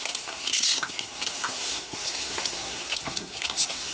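Wooden spoons scraping and knocking against a large black iron wok in short, irregular strokes, digging up scorched rice crust stuck to the bottom of the pan.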